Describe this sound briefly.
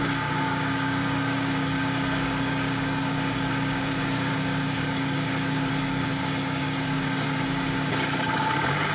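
Car engine idling and pulling at low revs as the car creeps slowly, with the engine note shifting several times.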